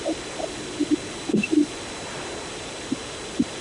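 A pause in talk-radio audio: mostly quiet, broken by a few faint, brief low sounds scattered through it.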